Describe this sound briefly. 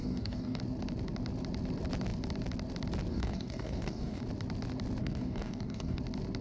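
Wind rushing over the microphone and rolling road noise from riding a bicycle, steady throughout.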